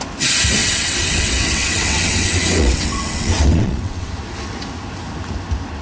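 Compressed air on a Tobu 10000 series electric train hissing loudly for about three seconds, starting suddenly about half a second in, with a couple of low thuds. The carriage's steady low rumble lies underneath.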